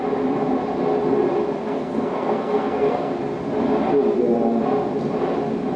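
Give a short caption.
Soundtrack of a camcorder home video of Hurricane Katrina's storm wind, played through a hall's loudspeakers: a steady, train-like rush of wind, with people in the house talking over it.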